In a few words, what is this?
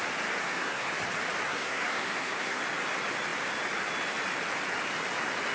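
crowd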